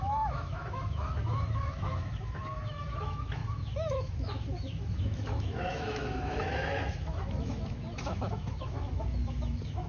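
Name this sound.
chicken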